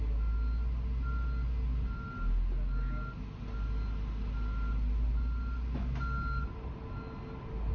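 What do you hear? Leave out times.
A truck's reversing alarm beeping in a steady series while the truck backs into an aircraft cargo hold, over a loud, constant low rumble.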